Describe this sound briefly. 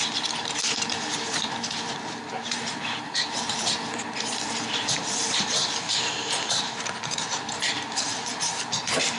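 Paper rustling and crinkling as a white origami ninja star is folded and creased by hand, with irregular soft clicks and a few sharper snaps of the paper.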